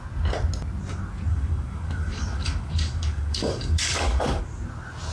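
Scattered metallic clicks and clinks of a socket wrench and loosened connecting-rod cap nuts on a Jeep 2.5L four-cylinder engine block, with a sharper clank about four seconds in. A steady low hum runs underneath.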